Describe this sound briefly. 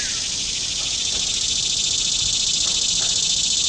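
Nature ambience.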